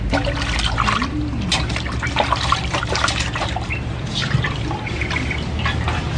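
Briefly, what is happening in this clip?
Water sloshing and splashing in a steel basin as a whole plucked chicken is rubbed and washed by hand, in irregular splashes.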